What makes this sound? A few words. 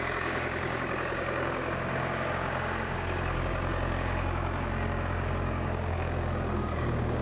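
backhoe engine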